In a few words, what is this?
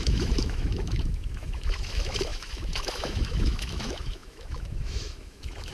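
water splashing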